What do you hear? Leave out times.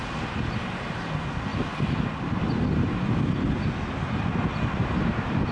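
Road traffic noise with wind buffeting the microphone, a gusty rumbling hiss.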